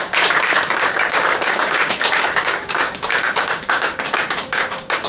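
A small group of people applauding with hand claps, dense at first, thinning to a few last claps near the end.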